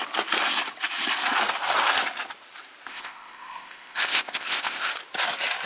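A hand rubbing and pressing a soil and rice-husk mix across a plastic seedling tray: scratchy rustling in two spells, with a short pause about midway.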